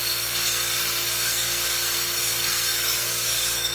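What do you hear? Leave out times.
Compressed air hissing from an air blow gun aimed at a metal fidget spinner to spin it up, with a steady hum underneath.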